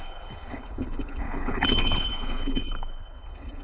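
A mountain bike being walked over rock and through brush: clicks, knocks and scraping from the bike and the undergrowth over a low rumble. About two seconds in, a thin high squeal holds for more than a second, then stops.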